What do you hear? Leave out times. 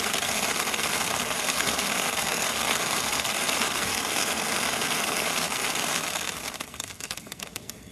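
Legend Fireworks 'Lightsaber' firework wand burning.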